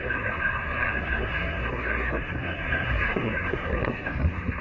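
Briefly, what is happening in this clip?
Muffled voices over a steady rumble.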